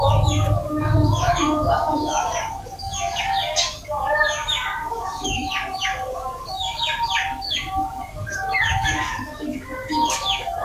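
Small birds chirping: clusters of two to four quick high notes, repeated every second or so, over fainter lower calls.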